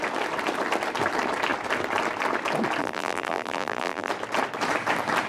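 Large seated audience applauding, many hands clapping steadily.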